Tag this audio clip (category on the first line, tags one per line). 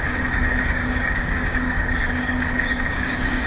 Soundscapes > Nature
Dendrophone
raspberry-pi
alice-holt-forest
sound-installation
phenological-recording
artistic-intervention
natural-soundscape
weather-data
field-recording
nature
data-to-sound
soundscape
modified-soundscape